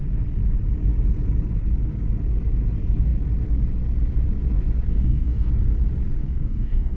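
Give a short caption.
Steady low road rumble of a car being driven, heard from inside.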